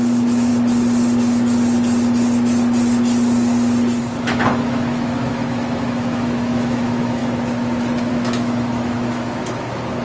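An aerosol spray can hisses steadily as it sprays a clear overcoat onto a fiberglass ski, then stops about three and a half seconds in, with a single knock just after. A steady low hum runs underneath and stops near the end.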